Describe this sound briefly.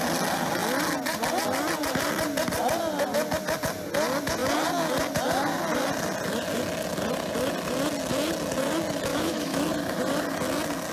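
Motorcycle engines revved hard and bounced off the rev limiter, the pitch swinging up and down over and over with sharp cut-outs and crackles.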